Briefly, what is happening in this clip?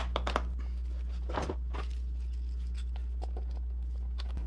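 Stretch-wrapped, glue-wet wood laminations being bent over a stem form and clamped down with bar clamps: crinkling plastic and scattered clicks and knocks of the clamps being set and tightened. A steady low hum runs underneath.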